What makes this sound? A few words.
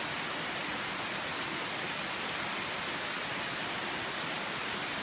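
waterfall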